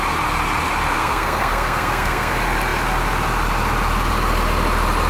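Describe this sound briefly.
Fire engine's diesel engine running steadily at the scene, growing gradually louder as the engine is approached.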